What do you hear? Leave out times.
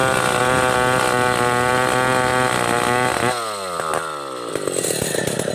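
Stihl 070 two-stroke chainsaw running at full throttle as it rips lengthwise along a large log.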